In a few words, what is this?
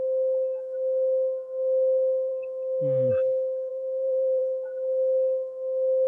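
singing bowl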